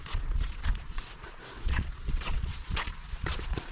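Footsteps walking across a concrete path, an irregular run of short scuffing steps over a low, uneven rumble.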